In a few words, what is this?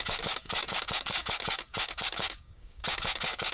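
airsoft gun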